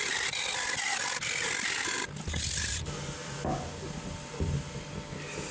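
Kitchen knife rubbed back and forth on a whetstone: rough, rapid scraping for about two and a half seconds. After that, a cleaver knocks on a wooden chopping board about three and a half seconds in and again a second later, over a low steady hum.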